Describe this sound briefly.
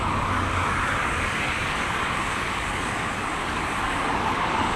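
Coastal road traffic and surf.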